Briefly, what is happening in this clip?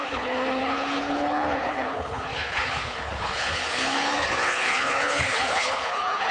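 Turbocharged World Rally cars, among them a Ford Fiesta RS WRC and a Citroën DS3 WRC, passing one after another at speed on a tarmac stage. Their engines rev up and fall back through gear changes.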